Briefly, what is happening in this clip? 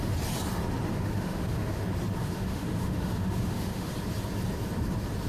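Steady in-cabin road noise of a car driving on a wet road: a low rumble of tyres and engine.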